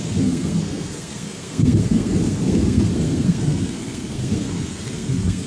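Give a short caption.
Steady rain with rolling thunder.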